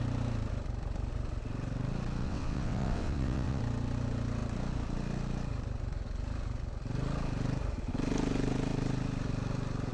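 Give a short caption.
Off-road motorcycle engine under constantly changing throttle, its pitch rising and falling as it climbs over rough, overgrown ground and dropping off briefly a few times.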